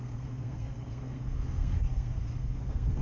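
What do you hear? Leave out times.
Boat's outboard motor running with a steady low hum, with wind buffeting the microphone in gusts.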